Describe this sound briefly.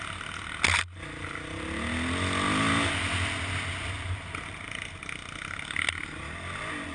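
Dirt bike engine revving up and falling back repeatedly as the bike is ridden along a rough trail, picked up by a helmet-mounted camera. A few sharp knocks come through.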